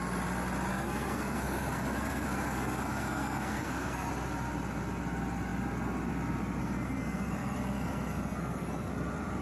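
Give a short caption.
Case IH Farmall 85C tractor's four-cylinder diesel engine running as the tractor is driven, the engine speed rising and falling several times.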